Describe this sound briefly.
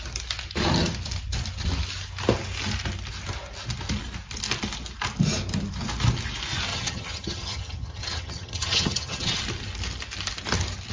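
Reflectix foil-faced bubble insulation crinkling and rustling as a sheet is handled and fitted against a car window, with many irregular sharp crackles.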